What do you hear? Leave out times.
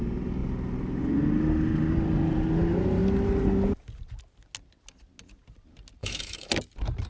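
Bass boat's outboard motor running under way.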